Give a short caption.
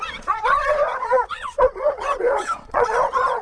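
A young red Doberman and a small dog barking and yipping at each other in a rapid, near-continuous run of short, high-pitched calls.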